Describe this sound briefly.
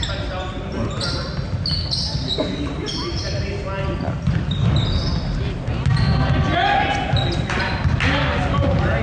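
A basketball game on a hardwood gym floor: the ball bouncing, sneakers squeaking in short high chirps, and players and spectators calling out, all echoing in the gym.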